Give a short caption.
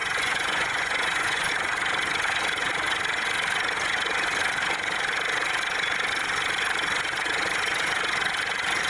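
Borewell drilling rig running steadily while drilling into rock, its engine droning under the rush of air blowing rock cuttings and water up out of the borehole around the drill pipe.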